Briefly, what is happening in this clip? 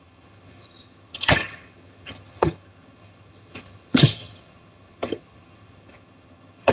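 Wooden branches knocking together as they are laid onto a teepee-style stack of sticks.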